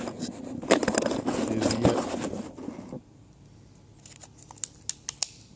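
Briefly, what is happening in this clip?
Plastic crinkling and rustling from close handling, with scattered clicks and knocks.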